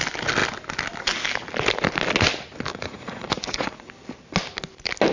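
Scissors cutting open a plastic disposable urinal bag, with the bag crinkling and tearing as it is handled and pulled apart; a scatter of short sharp clicks and snips runs through the crinkling.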